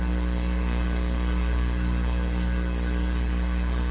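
Steady electrical mains hum with a buzz of overtones and faint hiss, carried by the sound system; nothing else sounds.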